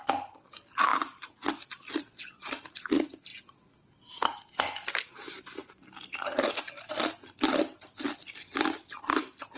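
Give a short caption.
Hard clear ice being bitten and chewed.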